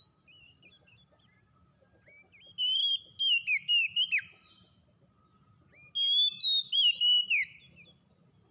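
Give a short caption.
Caged Oriental magpie-robin singing.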